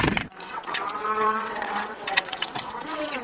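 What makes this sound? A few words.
singing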